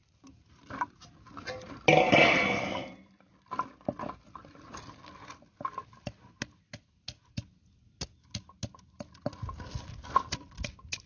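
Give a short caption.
Water splashing and plastic bottles knocking and clinking against a steel bowl.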